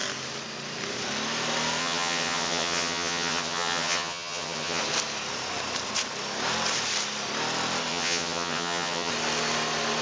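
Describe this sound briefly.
Can-Am Renegade quad bike engine running under load, its pitch rising and falling over and over as the throttle is worked, over a constant rushing noise of the ride.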